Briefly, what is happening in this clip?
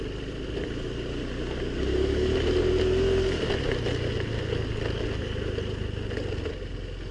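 Honda scooter engine running while being ridden.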